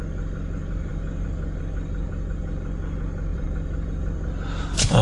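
Toyota Hilux's 2.4-litre four-cylinder turbodiesel idling steadily, heard from inside the cab as a low, even hum.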